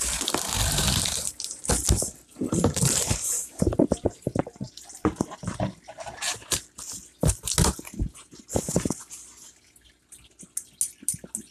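A cardboard shipping box being opened with a folding pocket knife: a long scraping rustle at first, then the blade slicing through packing tape and cardboard with irregular scrapes, knocks and sharp clicks, the loudest about one and a half and seven and a half seconds in. A few small clicks near the end.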